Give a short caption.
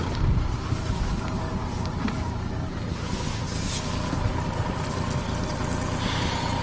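Steady wind and water noise around a small fishing boat on a river.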